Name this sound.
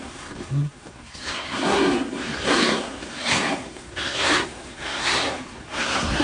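grain pouring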